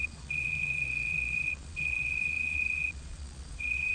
Solesmeser Str., Bad Berka, Deutschland - Suburban Germany: Crickets of Summer Nights 2022-No.2
Documenting acoustic phenomena of summer nights in Germany in the year 2022.
*Binaural. Headphones recommended for spatial immersion.